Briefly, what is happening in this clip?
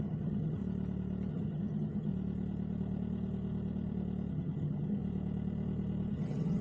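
M151 military jeep's four-cylinder engine running at low speed.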